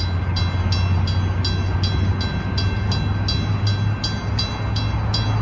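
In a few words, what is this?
crossing bell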